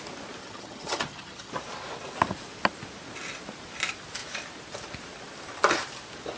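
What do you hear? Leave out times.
Knife blade cutting and scraping thin wooden feathers of a whittled fan bird: faint, irregular clicks and short scrapes.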